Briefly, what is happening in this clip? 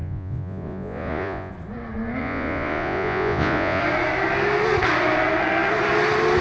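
A rally car's engine fading as it drives away.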